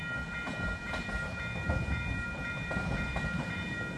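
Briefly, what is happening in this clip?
Level-crossing warning bells ring steadily while a red light-rail train rumbles past.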